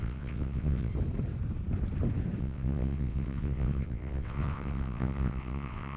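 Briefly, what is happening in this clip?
Wind buffeting the microphone of a mountain-bike ride-along camera while the bike rolls down a dirt trail, its tyres running over the dirt and the bike knocking and rattling over bumps.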